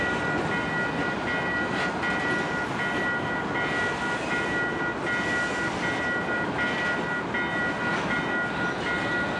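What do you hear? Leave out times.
Freight train's boxcars rolling past: steady wheel and rail noise with clatter over the crossing, under the continuous ringing of the crossing-signal bell.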